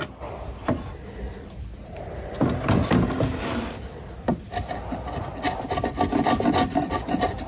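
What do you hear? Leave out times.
Portable table saw running while its blade nibbles repeated kerf cuts across a pressure-treated 4x4 for a half-lap notch, the motor's pitch dipping again and again under load.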